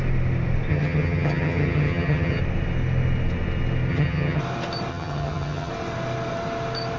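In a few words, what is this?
tractor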